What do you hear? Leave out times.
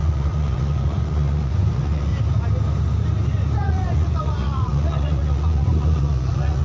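Passenger boat's engine running steadily at cruising speed: a loud, unchanging low drone.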